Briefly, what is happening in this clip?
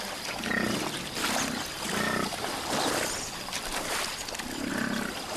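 American bison grunting and bellowing.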